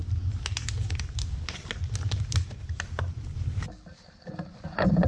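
Wind buffeting the microphone in a low rumble, with footsteps and scattered sharp rustles of walking through tall grass. The rumble stops about three and a half seconds in, and a short, louder rustle or knock follows near the end.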